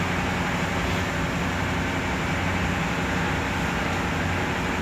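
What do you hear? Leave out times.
Boat's marine diesel engine running steadily, heard close up and loud in the engine room.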